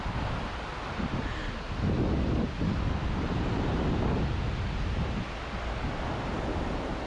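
Wind blowing across the microphone over surf breaking on a sandy beach: a steady rushing noise, loudest low down, swelling a little in the middle.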